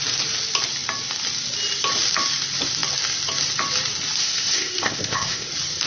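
Chopped onions and ground spices sizzling in hot oil in a nonstick kadhai as a wooden spatula stirs them: a steady sizzle with frequent short knocks and scrapes of the spatula against the pan.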